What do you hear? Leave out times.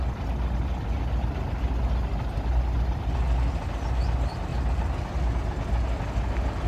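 Heavy truck's diesel engine idling with a steady low rumble.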